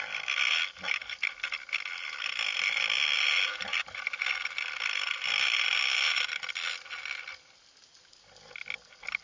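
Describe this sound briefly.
Sound picked up by an underwater fishing camera rigged on the line as it is reeled up: water rushing past the housing with scraping and clicking.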